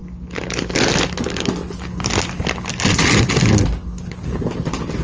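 Plastic packaging and a brown paper grocery bag crinkling and rustling as they are handled. The crinkling is irregular and starts about half a second in.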